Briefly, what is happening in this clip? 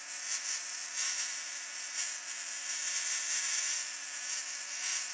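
ZVS-driven Tesla coil throwing a spark arc from its breakout ball: a loud, harsh, high-pitched crackling hiss that flickers irregularly. The coil is at low power, drawing about 3 amps.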